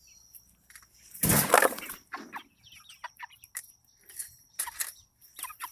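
Red Ranger chickens clucking softly in scattered short calls. A loud thump of handling sounds about one and a half seconds in.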